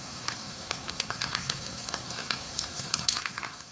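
Hot oil sizzling and crackling around two ready-made pani puri puris frying in a clay pan, with sharp pops coming more often in the second half as the puris puff up.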